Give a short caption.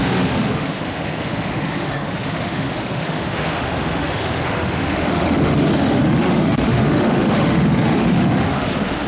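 V-22 Osprey tiltrotor's rotors and turboshaft engines running near the carrier's flight deck: a steady, heavy rotor and engine noise.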